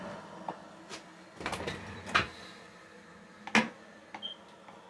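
A few light, scattered clicks and knocks of things being handled, the sharpest about two-thirds of the way through, over quiet room tone.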